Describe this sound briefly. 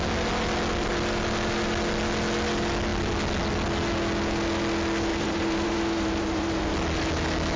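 Stock car's V8 engine running hard at speed, heard from inside the cabin with wind and road noise, so loud that the recording is at the top of its range.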